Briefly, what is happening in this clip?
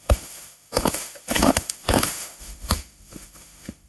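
Hatchet chopping into grassy soil around a half-buried stone.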